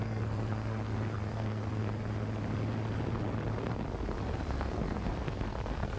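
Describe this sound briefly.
Quadcopter drone's motors and propellers humming steadily, picked up by the drone's own camera microphone along with rushing wind noise; the hum's pitch shifts a few times as the drone manoeuvres.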